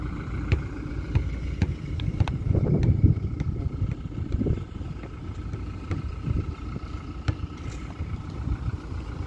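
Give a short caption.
Car driving, with a steady rumble of engine and road noise and frequent sharp clicks and knocks over it.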